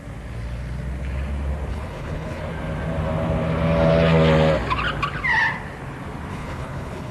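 Car engine running and growing louder, then stopping about four and a half seconds in, followed by a short falling squeal and a faint steady hum of traffic.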